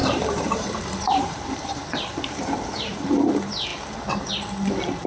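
Fresh green turkey berries tipped into an aluminium pan of frying onion and tomato, pattering in over a sizzle at the start, followed by a few sharp clinks against the pan, the loudest near the end. A bird chirps repeatedly in short falling notes in the background.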